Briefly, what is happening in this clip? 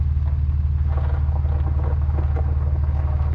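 An engine idling steadily with a low drone.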